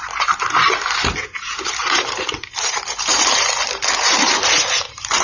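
Packaging rustling and crinkling in irregular bursts as a phone charger is handled and lifted out of its cardboard box and paper insert.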